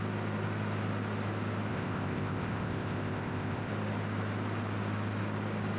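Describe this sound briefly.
Penta vertical TMR mixer running while its auger churns forage in the tub: a loud, steady mechanical drone with a strong low hum.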